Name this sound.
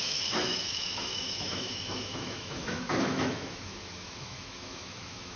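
hiss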